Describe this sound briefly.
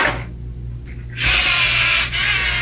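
LEGO Mindstorms EV3 robot motors whining steadily as the robot drives slowly at 25% power.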